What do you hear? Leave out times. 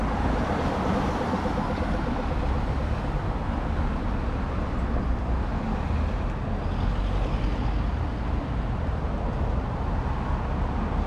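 Road traffic passing on a street: a steady, continuous rumble of cars and trucks.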